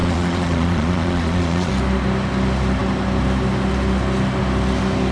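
Scania vacuum truck with a Rolba suction tank running, a steady drone with a constant low hum that holds unchanged throughout.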